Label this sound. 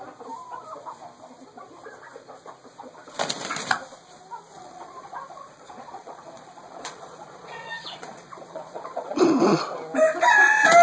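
rooster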